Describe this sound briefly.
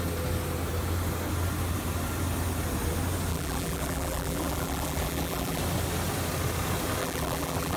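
Scania R440 truck's six-cylinder diesel engine idling steadily.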